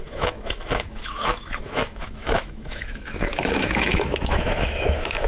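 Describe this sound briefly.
Teeth biting and crunching through a block of crushed, pink-dyed ice: rapid crackling crunches.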